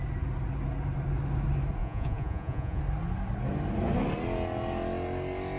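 Dodge Charger SRT's V8 heard from inside the cabin, cruising steadily, then about three and a half seconds in the revs sweep up fast under hard acceleration and hold high, climbing slowly to the end.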